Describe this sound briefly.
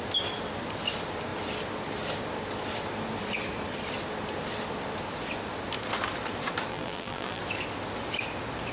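Paper being rubbed with a dark drawing stick against raised lettering on a stone wall.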